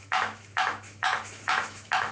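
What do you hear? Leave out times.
A ping pong ball bouncing over and over on a robot's motor-driven paddle.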